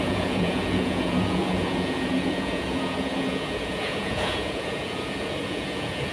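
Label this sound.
furnace burner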